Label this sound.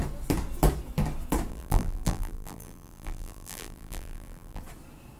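footsteps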